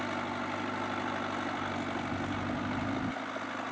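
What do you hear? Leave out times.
Cat D3K2 crawler dozer's diesel engine running under load as it pushes dirt.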